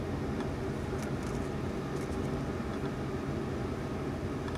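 Steady low background hum, with a few faint crackles between about one and two and a half seconds in and again near the end.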